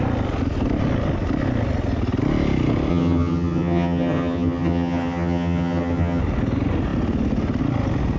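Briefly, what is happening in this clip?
2020 Yamaha YZ450F dirt bike's single-cylinder four-stroke engine running under way.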